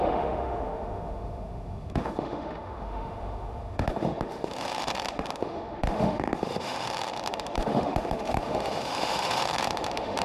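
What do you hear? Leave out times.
A 25 mm fireworks cake (Clausse Artifices Thunderstruck, 102 shots) firing.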